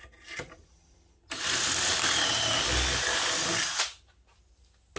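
Power drill with a 5.5 mm bit running under load for about two and a half seconds, boring into timber through the pre-drilled holes, then stopping suddenly. A short sharp click comes near the end.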